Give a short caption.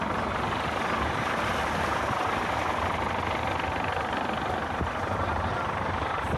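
Coast Guard MH-65 Dolphin helicopter hovering over water: a steady rotor and turbine drone, with people's voices nearby.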